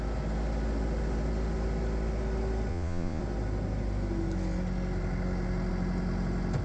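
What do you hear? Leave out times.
Case 450 skid steer's four-cylinder diesel engine running as the machine drives, its engine speed shifting several times.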